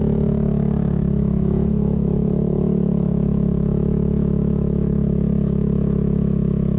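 Vespa scooter engine running at a steady, even pitch while riding up a hill track.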